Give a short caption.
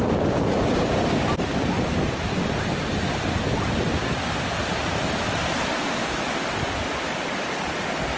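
Sea waves breaking and washing up a sandy beach, a steady rush of surf, with wind on the microphone.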